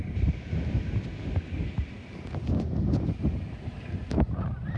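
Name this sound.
diesel locomotive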